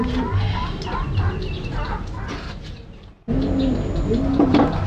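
Pigeons cooing over and over, with small birds chirping in the first half. The sound cuts out briefly about two and a half seconds in, and there is one sharp knock near the end.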